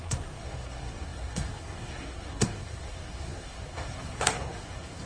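Lock picks clicking inside a Western Electric 30C lock as it is picked: four sharp clicks a second or more apart, the last one the loudest.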